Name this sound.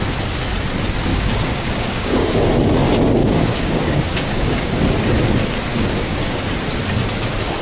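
thunderstorm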